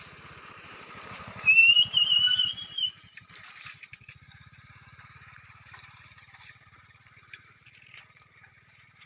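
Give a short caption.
Open-field ambience with a steady high insect drone.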